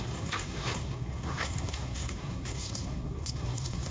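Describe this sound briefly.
Loose coins jingling and clinking in short bursts as they are handled, over a steady low car-cabin hum.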